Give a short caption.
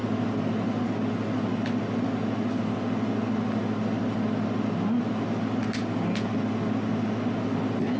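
A steady low hum with a few light taps and rustles scattered through it as folded paper pieces are handled and tucked into one another.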